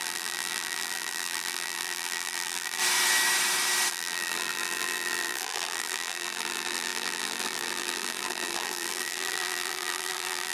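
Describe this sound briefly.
Rear-loader garbage truck: knocks and bangs as a cart is tipped into the hopper.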